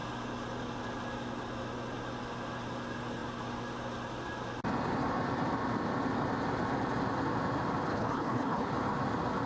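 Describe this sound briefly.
Horizontal metal-cutting band saw running on a steel axle tube, a steady machine hum.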